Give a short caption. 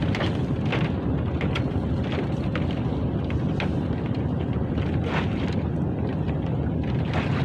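Steady low rumble of wind and sea on the open water.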